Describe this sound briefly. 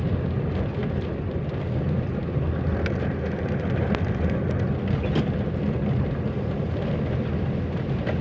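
Steady car road and engine noise heard from inside a moving car in the rain, with a few scattered sharp taps of raindrops striking the windshield.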